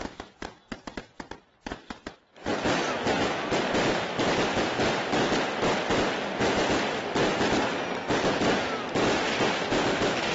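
Fireworks going off: separate sharp bangs at first, then, nearly three seconds in, a very loud, dense, unbroken barrage of explosions from shells bursting one on top of another.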